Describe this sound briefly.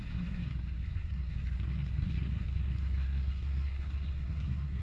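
Motorcycle engine running steadily as the bike is ridden slowly.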